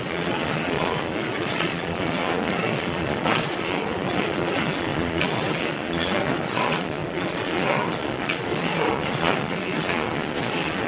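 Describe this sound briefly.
Many antique stationary gas engines, hit-and-miss style among them, running together in an engine hall: a steady, dense mechanical clatter of overlapping clicks and knocks.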